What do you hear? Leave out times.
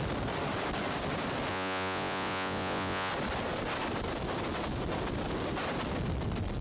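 Freefall wind rushing over the camera microphone during a tandem skydive: a loud, steady roar of wind noise.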